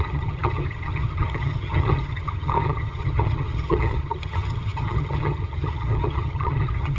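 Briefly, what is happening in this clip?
Wind buffeting a camera microphone mounted on the deck of a Laser 2000 sailing dinghy.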